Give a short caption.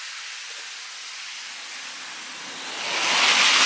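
A vehicle driving past on a snowy street.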